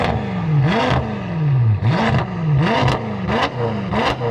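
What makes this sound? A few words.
car exhaust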